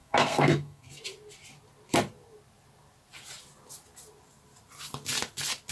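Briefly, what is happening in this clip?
Work Your Light oracle cards being handled on a tabletop.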